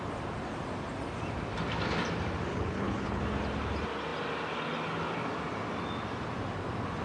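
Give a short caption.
Distant helicopter in flight: a steady rumbling drone of rotor and engine.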